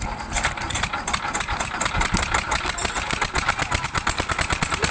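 Single-cylinder 'Peter' diesel engine being hand-cranked and catching: its firing beats begin a moment in, then speed up into a fast, steady chugging run.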